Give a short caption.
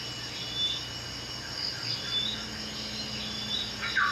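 Insects chirping in a steady, repeating pattern over a thin high tone, with three louder bursts of quick chirps.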